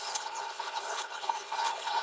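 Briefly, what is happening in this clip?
Light scratching and tapping of hands, a steel ruler and a pen on a sheet of cardboard, with many small scattered clicks over a faint steady hum.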